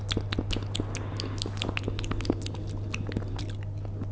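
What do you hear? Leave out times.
ASMR mouth sounds made right against a fuzzy-windscreen microphone: rapid clicks and smacks from the mouth, coming in clusters with short lulls between them.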